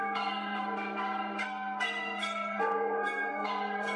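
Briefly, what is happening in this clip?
Church bells ringing continuously.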